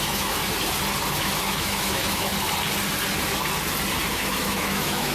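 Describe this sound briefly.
Steady rushing noise with a low hum underneath, constant throughout.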